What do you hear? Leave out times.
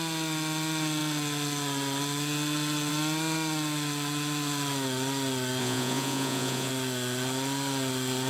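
Stihl MS362 two-stroke chainsaw running at full throttle while bucking a large log, its pitch dipping and recovering slightly as the chain loads up in the cut.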